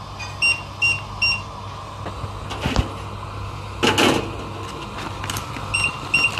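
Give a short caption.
Sous-vide immersion circulator beeping: three short high beeps.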